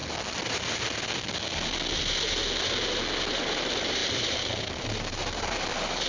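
Loud, steady rush of freefall wind buffeting a helmet-mounted camera's microphone, with a brief dip in level near the end.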